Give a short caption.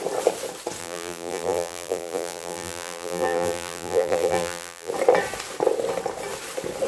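Gloved hands tossing green chili peppers in flour in a stainless steel bowl.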